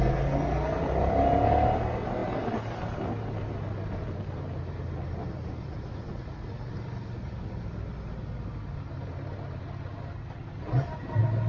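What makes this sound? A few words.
vehicle engine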